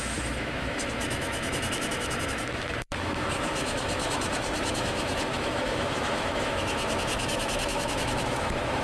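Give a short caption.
Pencil scratching on paper as a drawing is outlined, over a steady background hiss.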